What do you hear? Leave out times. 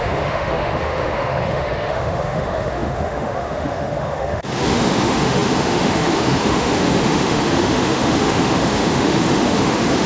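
Steady rushing of river rapids pouring over rocks, an even hiss of white water.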